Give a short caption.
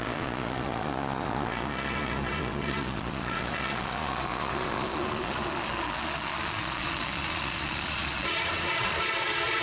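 Nathan Airchime K5LA five-chime horn on a Norfolk Southern SD70ACC diesel locomotive sounding in long blasts as the train approaches, over the rumble of the diesel engines.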